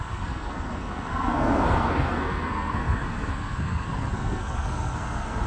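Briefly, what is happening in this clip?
Wind rushing over the microphone of a moving bicycle.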